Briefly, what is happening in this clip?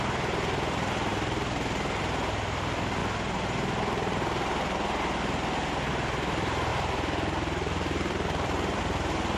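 V-22 Osprey tiltrotor hovering in helicopter mode: a steady, loud drone of its rotors and engines.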